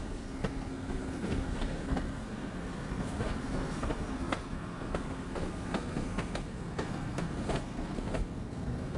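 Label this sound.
passenger train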